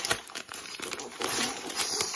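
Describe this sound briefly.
Plastic bag of Forest Floor cypress-mulch reptile bedding crinkling as it is handled and turned over, the loose mulch shifting inside.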